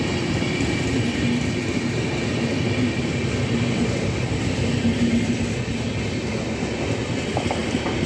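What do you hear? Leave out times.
Express passenger train's coaches rolling steadily past on the track, a continuous rumble with a rapid clatter of wheels over the rails.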